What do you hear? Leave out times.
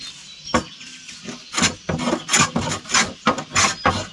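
Steady high chirping of the forest.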